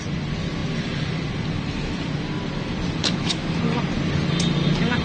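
Steady hum of road traffic, with a few short faint clicks in the second half.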